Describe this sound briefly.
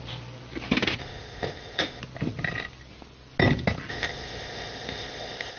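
Cast-iron parts of a dismantled bench vise being handled and set down: scattered metal clinks and knocks.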